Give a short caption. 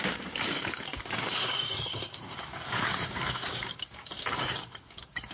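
Spent brass shell casings, large 20 mm and .50-calibre cases among them, being poured from a bucket into a plastic tote.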